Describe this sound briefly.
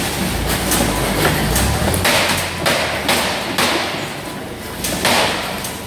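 Packing-shed clatter as broccolini is bunched and boxed.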